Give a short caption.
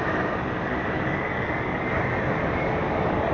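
Boeing 767-300ER's twin turbofan engines spooling up to takeoff thrust.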